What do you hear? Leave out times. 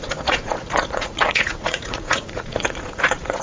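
Close-miked mouth sounds of chewing rice mixed with spicy marinated cockles: a steady run of wet clicks and smacks.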